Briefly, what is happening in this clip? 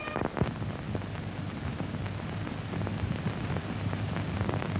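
Steady hiss with a low hum and scattered faint clicks and crackle.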